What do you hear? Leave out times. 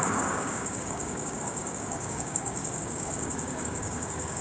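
Cicadas singing.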